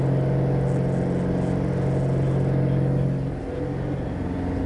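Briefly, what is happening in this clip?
Diamond DA42 Twin Star's two engines and propellers droning steadily, heard inside the cabin during the climb after takeoff.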